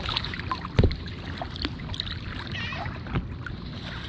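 Water lapping and trickling around a kayak's hull as it is paddled on calm water, with one sharp knock about a second in. Faint seagull calls come about three seconds in.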